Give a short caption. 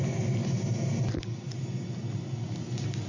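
Wooden toy subway train's wheels rolling along wooden track.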